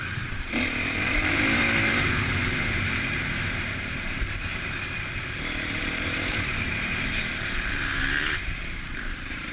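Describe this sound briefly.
Onboard sound of a Honda CRF450 motocross bike's single-cylinder four-stroke engine at race pace. The engine revs up and drops back again and again as the throttle is opened and closed.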